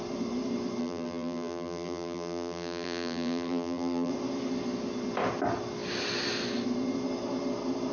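A sharp knife cutting through a chocolate cupcake: soft scraping as the blade saws through the cake, and two quick sharp knocks about a quarter second apart a little past the middle.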